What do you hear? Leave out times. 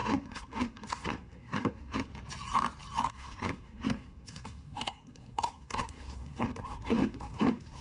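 Thin clear ice being bitten and crunched close to the microphone.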